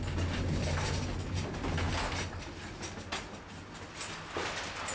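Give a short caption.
Loaded wire roll cage trolley being pushed along, its wheels rumbling over the floor and its metal frame rattling with scattered clanks.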